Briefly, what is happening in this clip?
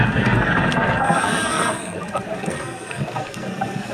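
Scuba diver breathing through a regulator underwater: short hissing inhales alternate with longer low, bubbling exhales, a few slow breaths in all.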